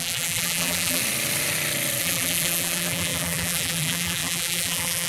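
Engines of several demolition derby cars running, a steady loud mix with the pitch wandering up and down a little as drivers work the throttle.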